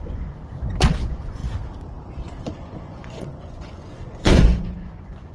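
Chevy Cobalt SS car doors slamming shut: a lighter slam about a second in, then a much louder one about four and a half seconds in, with a short low boom after it.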